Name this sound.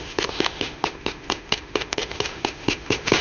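hammer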